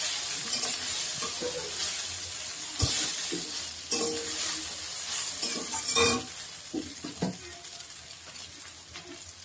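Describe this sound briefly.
Boiled noodles sizzling in hot oil in a metal kadai (wok) as they are stir-fried, with a metal spatula scraping and knocking against the pan.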